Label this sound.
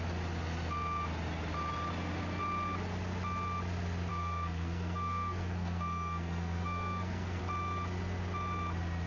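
bulldozer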